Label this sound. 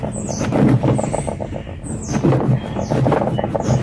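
stone saw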